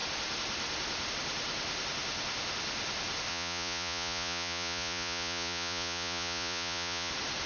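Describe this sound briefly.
A pure 8855 Hz sine-wave test tone, a single high-pitched steady whine at a constant level, used for speaker testing and so-called speaker cleaning.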